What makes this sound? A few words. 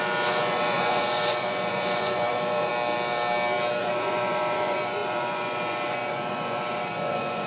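hair clippers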